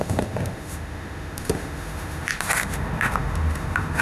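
Tiny rubber erasers dropping into a plastic container with light clicks and taps, then short plastic clicks in the second half as the hamburger-shaped container is closed with its lid.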